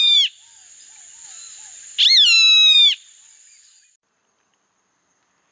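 A bird of prey screaming twice: loud, harsh calls that drop in pitch and then hold, each under a second, the second about two seconds in. Between them come faint short chirps and a thin, steady high whine that fades out about three and a half seconds in.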